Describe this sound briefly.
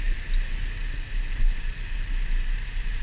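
Yamaha MT-07's parallel-twin engine running at low speed in traffic, with a steady low rumble.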